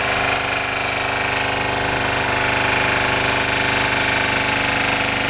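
Fire truck's water pump and engine running steadily, with the hiss of a hose jet spraying water under pressure.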